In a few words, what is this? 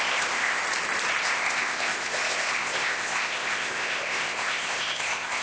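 audience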